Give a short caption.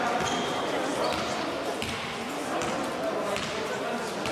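Basketball being dribbled and played on a hard gym floor, with shouting voices echoing in a large hall.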